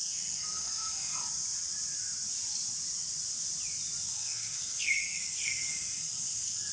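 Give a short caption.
Steady high-pitched insect drone.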